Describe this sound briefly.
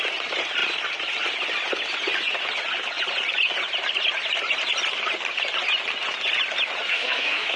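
A large flock of young chickens calling all at once: a dense, continuous chorus of short high peeps and cheeps.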